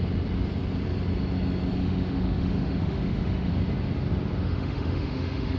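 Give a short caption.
A steady low mechanical hum with constant droning tones, as of a motor or engine running without change.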